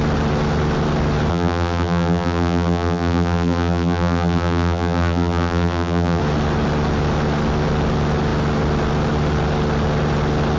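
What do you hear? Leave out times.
Quicksilver Sport 2S ultralight's engine and pusher propeller running at a steady cruise in flight, loud and unchanging. A hum of several held tones sits over a rushing noise, heard from a small camera mounted under the airframe.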